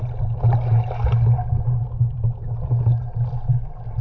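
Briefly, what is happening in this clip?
Muffled underwater sound from a camera held just below the sea surface: a steady low hum, with water sloshing and scattered sharp clicks.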